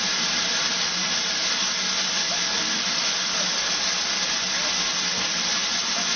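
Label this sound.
steam locomotive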